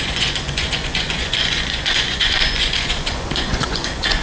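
Metal screw fastenings with washers under a Delrin stake being tightened by hand against a bench vise: faint scattered clicks and scrapes, with one sharper click about four seconds in.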